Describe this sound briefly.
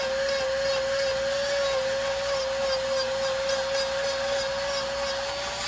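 Handheld rotary tool running with a steady whine that wavers slightly in pitch under load, its bit grinding and rubbing along the edge of a Kydex holster shell.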